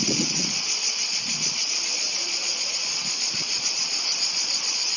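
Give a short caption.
Chorus of cicadas: a steady, high buzz with a fine fast pulse.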